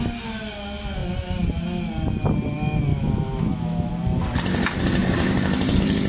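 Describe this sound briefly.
Small engine of a multi-tool pole chainsaw running steadily.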